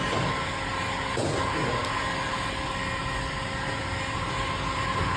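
Handheld electric heat gun running steadily with a faint motor whine, blowing hot air to shrink window tint film onto a windshield. A single sharp knock sounds about one and a half seconds in, with a fainter one just before.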